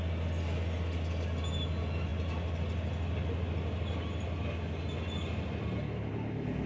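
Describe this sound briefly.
Komatsu D68E crawler dozer working: its diesel engine runs steadily under load while the steel tracks clank and squeal as it pushes soil.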